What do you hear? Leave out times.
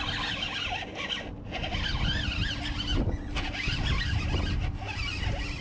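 Steady low hum of an electric trolling motor.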